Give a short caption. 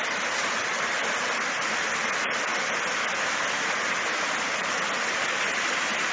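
Water pouring steadily through a gap in a small concrete check dam and splashing into the shallow, rocky stream below, a continuous rushing sound.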